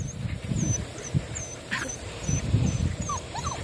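A Cardigan Welsh corgi and a litter of tervoodle puppies play-fighting in a scrum: bursts of low rumbling from the tussle, with a few short high puppy whines near the end.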